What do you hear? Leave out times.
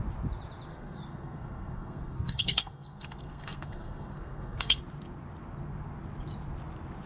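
Small birds chirping, with quick high trills repeating throughout. Two sharp clicks or knocks cut through.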